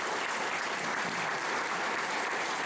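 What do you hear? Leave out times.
Audience applauding steadily, a sustained ovation welcoming a speaker to the podium.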